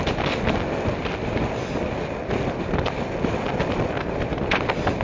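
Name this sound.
wind noise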